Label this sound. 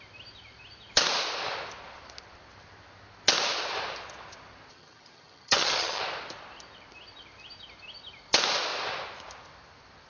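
pistol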